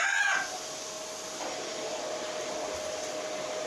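A green-winged macaw gives one short, loud call at the very start that rises and falls in pitch. A steady background hiss with a faint, thin hum carries on under it.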